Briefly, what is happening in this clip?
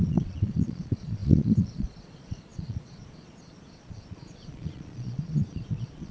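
Insects chirping in a steady, evenly pulsed high trill, over soft irregular low knocks and rustles of gear being handled on the ground.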